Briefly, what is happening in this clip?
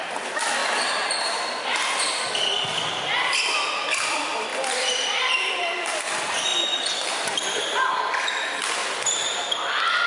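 Badminton rally on a wooden sports-hall court: rackets strike the shuttlecock in sharp, repeated cracks, while shoes squeak briefly and often on the floor. Voices chatter in the background, and everything echoes in the large hall.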